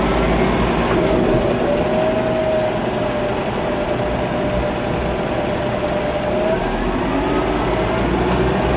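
A vehicle engine running steadily in the background, with a slowly wavering tone.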